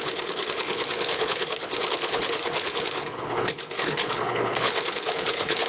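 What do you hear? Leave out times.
1959 Friden SFD Flexowriter typing by itself, printing output sent from a PDP-8/E computer: a fast, continuous stream of typebar strikes over the steady hum of its running motor.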